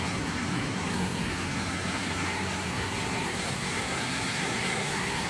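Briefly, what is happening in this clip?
Miller Bobcat 250 welder-generator's 20 hp Kohler gasoline engine running steadily, with no change in speed.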